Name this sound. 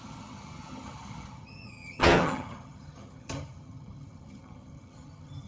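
bang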